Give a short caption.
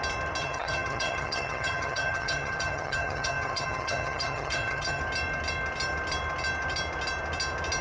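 Union Pacific diesel locomotives, led by a GE ES44AC, pulling an intermodal stack train past at close range, their engines giving a steady low rumble.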